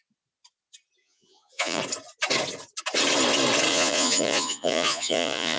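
Stihl MS 661 two-stroke chainsaw starting: two short bursts about two seconds in, then the engine catches about three seconds in and runs loudly, its pitch rising and falling as it is revved.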